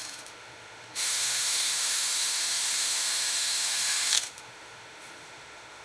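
Powered ratchet running for about three seconds, starting about half a second in, as it drives in the fastener on the boost hose connection.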